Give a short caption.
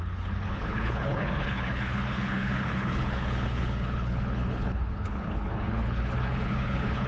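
1991 Dodge Ram 250's first-gen Cummins 12-valve inline-six turbo diesel running under load on the road, its engine note dropping and climbing again several times as the truck is driven.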